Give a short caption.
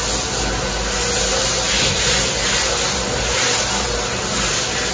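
Water from a handheld shower sprayer running steadily onto a wet dog's coat and into a stainless steel grooming tub.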